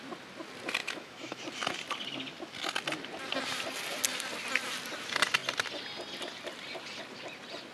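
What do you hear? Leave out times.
Chickens clucking, with scattered sharp clicks and taps throughout.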